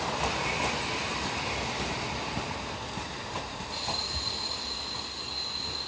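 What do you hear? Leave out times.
JR Hokkaido KiHa 40 single-car diesel railcar pulling away past the listener: diesel engine rumble with a few clicks of wheels over the rail joints, fading as it moves off.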